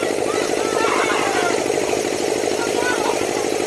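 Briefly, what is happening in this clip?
Amusement ride's drive motor starting up and running with a loud, steady hum as the rotating kangaroo ride turns. Voices call out now and then over the hum.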